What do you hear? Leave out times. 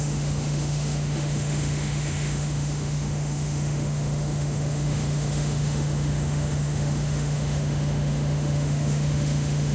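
Gumbusters commercial steam cleaner running, a steady low hum from the machine under the hiss of steam jetting from the wand's triangular brush.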